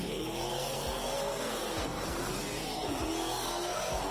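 Car engines revving hard and accelerating away, the engine note climbing and dropping several times over a few seconds.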